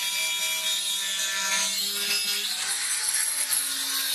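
Angle grinder with a thin cutting disc cutting through metal stock, a steady high-pitched grinding hiss.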